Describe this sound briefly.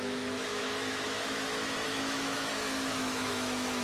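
Pro Stock pulling truck's engine at high revs, pulling the weight-transfer sled.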